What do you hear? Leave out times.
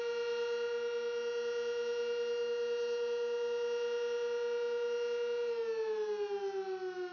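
Sentry 16V1T-B outdoor warning siren sounding the attack signal for a monthly test.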